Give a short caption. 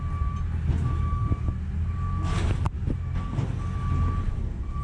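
A heavy vehicle's engine running steadily under load while its reversing alarm beeps at an even pace.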